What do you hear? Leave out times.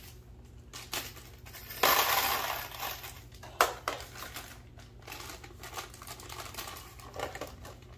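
Small metal PEX fittings and crimp rings clinking and rattling as they are handled and dropped into the drawers of a parts organizer, in irregular bursts with short pauses between.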